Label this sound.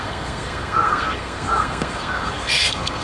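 birds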